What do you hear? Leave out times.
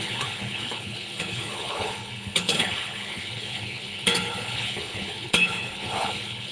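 Paneer cubes frying in hot oil in a wok.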